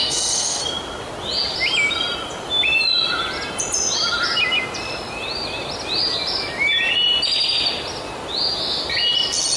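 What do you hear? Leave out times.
Songbirds singing, with many short chirping phrases one after another over a faint steady background hiss.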